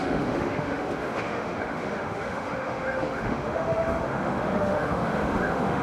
pine walk, Bournemouth, UK - pine walk in Bournemouth Park
20 September 2012, ~10:00